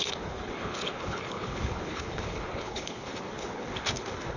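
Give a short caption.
Garlic being peeled: dry papery skins crackling and a kitchen knife clicking against the cloves, with a few sharp clicks scattered through.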